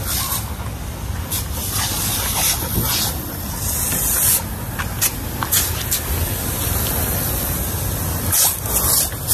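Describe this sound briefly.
A jet of water spraying with a steady high hiss, broken by many sudden splashing bursts as dogs bite and lap at the stream.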